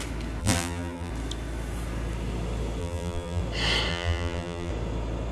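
A man breathes out once, short and audible close to the phone's microphone, about three and a half seconds in, over a steady low room hum. A light click from handling the paper receipt and foam container comes about half a second in.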